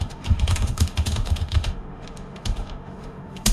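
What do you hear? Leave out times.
Typing on a computer keyboard: quick runs of keystrokes broken by short pauses.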